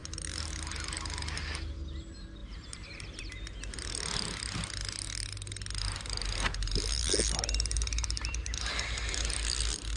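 Spinning fishing reel being cranked to retrieve line, its gears and rotor ticking rapidly as the handle turns.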